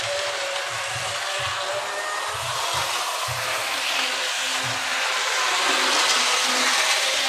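Model train locomotive running along the track: a steady whirr of its small electric motor and wheels on the rails, getting a little louder about five and a half seconds in.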